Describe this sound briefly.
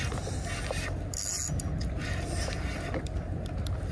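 Wind on the microphone and water sloshing against a small boat's hull, a steady low rumble.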